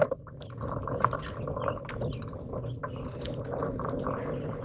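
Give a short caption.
Riding noise picked up by a handlebar-mounted camera: a steady rumble of tyres on pavement and wind, with constant small rattles and clicks from the mount and bike.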